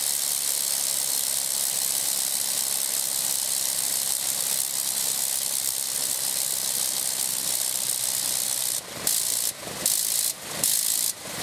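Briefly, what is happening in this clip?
The Sopwith Pup's 80 hp Le Rhône nine-cylinder rotary engine runs steadily on a ground run.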